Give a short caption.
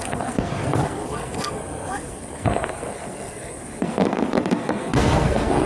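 Aerial firework shells bursting in rapid succession: dense booms and crackling.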